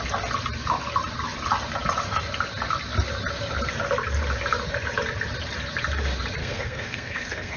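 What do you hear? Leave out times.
Bathroom sink tap running steadily.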